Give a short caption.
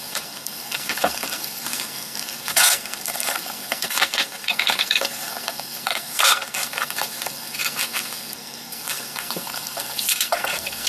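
Irregular clicks, taps and short rattles of small parts being handled as a mast is fitted into its mounting in a model ship's hull.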